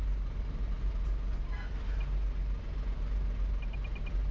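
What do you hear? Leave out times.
Semi-truck's diesel engine running at low revs, a steady low rumble heard from inside the cab during slow manoeuvring, with a few faint clicks.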